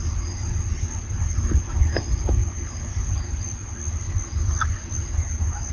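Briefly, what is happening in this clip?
Outdoor ambience: a steady high-pitched insect drone.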